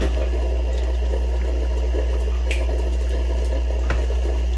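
Solis Barista Perfetta espresso machine's pump running steadily, a loud low hum as it pushes water through the group head into the cup, with a few faint ticks.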